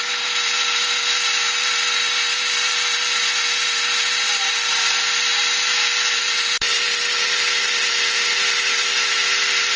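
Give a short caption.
Small milling machine's end mill cutting a 6000-series aluminium (dural) block: the motor and spindle run with a steady whine over a constant cutting noise.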